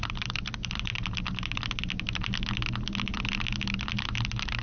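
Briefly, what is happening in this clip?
Fast typing on a mechanical keyboard with Gateron Cream Soda linear switches, which have long-pole POM stems.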